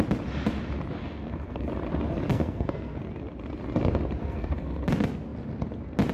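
Fireworks finale: a barrage of aerial shell bursts, many sharp bangs in quick clusters over a continuous rumble.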